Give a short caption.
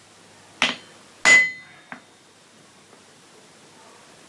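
Hand hammer striking a chisel held against hot steel on an anvil.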